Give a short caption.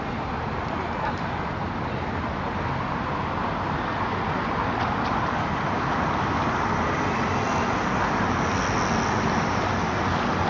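Steady road traffic on a busy city avenue: a continuous rush of car engines and tyres with no single vehicle standing out.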